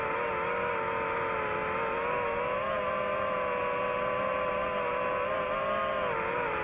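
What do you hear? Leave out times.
Multirotor drone's propellers whining steadily, the pitch wavering up and down as the motors change speed.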